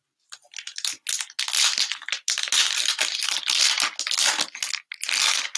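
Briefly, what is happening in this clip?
Plastic wrappers of trading card packs crinkling and tearing as they are opened by hand, in two long spells of crackling with a short pause and a single click between them.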